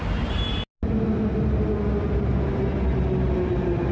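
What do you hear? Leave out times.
Steady rush of busy road traffic, cars and motorbikes.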